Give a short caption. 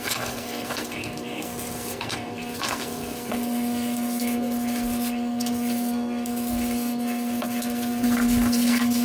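Rag rubbing gel stain into an oak tabletop.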